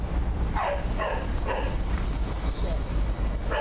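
Dogs barking: several short, sharp barks that drop in pitch, spread through a few seconds, over a low rumble on the microphone.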